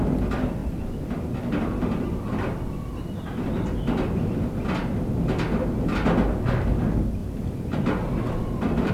Kollafoss, Vesturárdalur, Northwest, Iceland - Wind, Metals, Sheep & Birds
Recording inside an old abandoned concrete barn with wind hitting loose metal along with the occasional sounds of sheep and birds. Recorded with a Zoom H4N